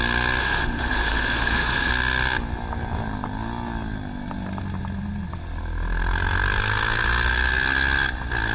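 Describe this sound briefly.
Motorcycle engine at racing speed, repeatedly revving up and falling back through gear changes and corners, heard from on board, with wind rushing over the microphone at times.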